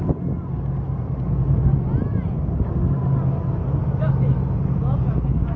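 A steady low rumble with faint voices in the background.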